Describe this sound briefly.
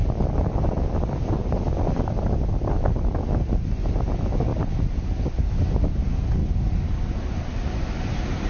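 Wind buffeting the microphone: a continuous low, rumbling noise.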